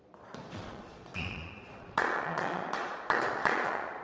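Table tennis ball being hit and bouncing. There are a few light ticks in the first second, then from about halfway a quicker run of sharper, ringing clicks, about three a second.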